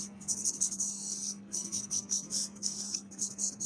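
Straight razor scraping stubble off the scalp and nape in a run of short strokes, each a crisp high rasping hiss with brief gaps between, over a steady low hum.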